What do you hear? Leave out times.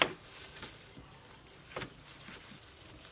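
Knife work on a taro root on a wooden board: scattered sharp knocks of a cleaver and stretches of scraping as the blade shaves off the rough skin.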